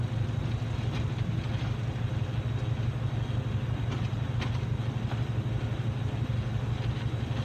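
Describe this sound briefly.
Diesel-hauled train running steadily, heard from an open window on the train: a continuous low drone of engine and wheels on rail, with a few sharp clicks from the track.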